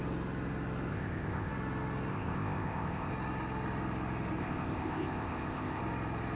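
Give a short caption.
Portable sawmill engine running steadily below full throttle, driving a sanding disc across a macrocarpa slab: a constant machine hum with several steady tones.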